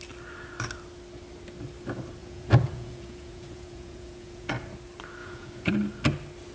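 Scattered clicks and taps of metal pen parts knocking against a metal vise as a pen is positioned and pressed together; about five separate knocks, the loudest about two and a half seconds in and two close together near the end.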